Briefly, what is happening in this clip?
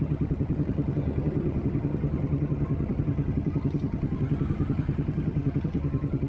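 Motorcycle engine idling steadily through a Thai-made DBS aftermarket slip-on exhaust, a rapid even pulse with a deep, bassy note.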